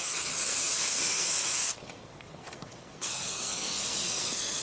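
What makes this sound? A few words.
aerosol spray can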